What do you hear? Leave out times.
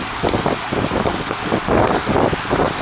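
A bicycle rolling along a paved path, heard through a camera mounted on the bike.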